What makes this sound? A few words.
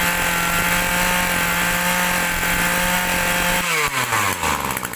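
brush cutter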